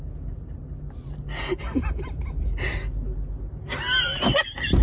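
Steady low rumble of the car idling, heard from inside the cabin. From about four seconds in, clunks and rustling come from the door as someone outside tries it, and they end in a loud thump near the end: the door is not opening.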